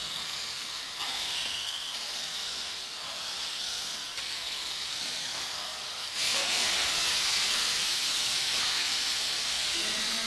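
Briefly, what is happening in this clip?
Radio-controlled off-road buggies running laps on an indoor dirt track: a steady hiss of tyres and electric motors with brief high whines.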